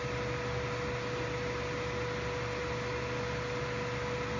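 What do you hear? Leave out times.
Steady electric machine hum with a constant high-pitched whine over it and a light hiss, unchanging throughout.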